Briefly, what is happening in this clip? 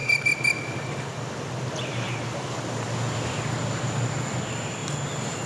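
Birds calling.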